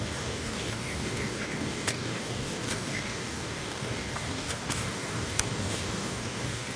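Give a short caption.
Steady outdoor hiss with scattered sharp clicks and ticks as hands work a hook free of a small largemouth bass's mouth.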